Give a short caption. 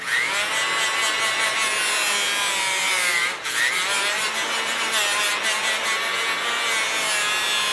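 Handheld power grinding tool working on the cut throttle body, cleaning up its inside before welding.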